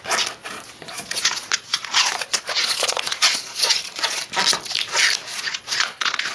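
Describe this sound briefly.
Thin rubbery Plasti Dip coating being peeled and torn by hand off a dirt bike's plastic rear fender: a long string of irregular ripping and crinkling strokes.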